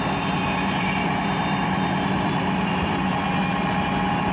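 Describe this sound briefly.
A heavy dump truck's diesel engine runs steadily at raised revs to drive the hydraulic hoist, tipping the loaded bed.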